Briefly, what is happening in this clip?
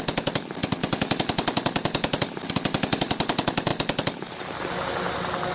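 Kalashnikov-type rifle firing on full automatic.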